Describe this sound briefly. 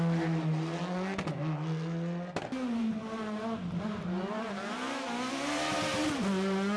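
Rally cars at full attack, their engines revving hard and rising and falling in pitch as they shift up and down through the gears.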